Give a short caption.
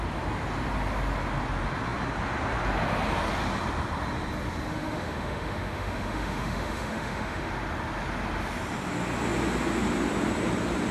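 Electric trolleybuses running in city traffic: a steady street-traffic drone with a trolleybus approaching.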